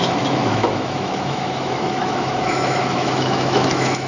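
Vintage 1000 mm narrow-gauge AC electric locomotive rolling slowly past, with a steady low hum and a thin higher whine over the rumble of its wheels on the rails.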